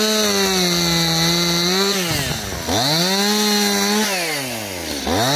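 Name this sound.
chainsaw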